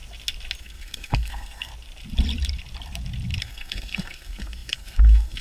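Underwater sound through a camera housing while a speared fish is handled on the spear shaft: scattered faint clicks, a low rumble of water movement in the middle, and one dull thump near the end.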